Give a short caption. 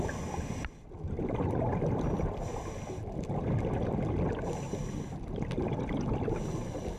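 Underwater breathing through a scuba regulator.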